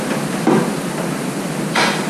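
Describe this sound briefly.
A JIS screwdriver working screws out of the plastic trunk panel of a Honda Gold Wing: irregular sharp clicks and knocks of tool and plastic.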